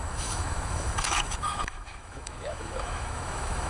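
Steady low background rumble with a single sharp click a little over a second in; the rumble drops in level about two seconds in.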